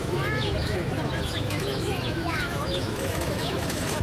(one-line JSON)
{"title": "Ικονίου, Λυκούργου Θρακός και, Ξάνθη, Ελλάδα - Park Megas Alexandros/ Πάρκο Μέγας Αλέξανδρος- 12:30", "date": "2020-05-12 12:30:00", "description": "Kids playing, people talking distant.", "latitude": "41.14", "longitude": "24.89", "altitude": "72", "timezone": "Europe/Athens"}